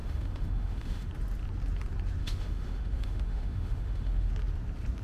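City street ambience: a steady low rumble of traffic, with a few faint light ticks.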